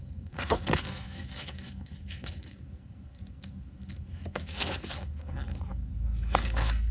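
Paper pages of a small stapled user manual being turned and handled by hand, with short rustles and crackles of paper. A low rumble swells near the end.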